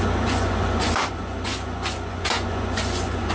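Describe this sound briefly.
A broom sweeping a floor: bristles brushing with scattered sharp knocks as the broom strikes the floor, over a steady low hum.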